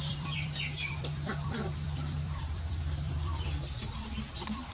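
Birds chirping in quick, continuous short high notes over a steady low hum that fades out about four seconds in, with a few sharp clicks, the loudest near the end.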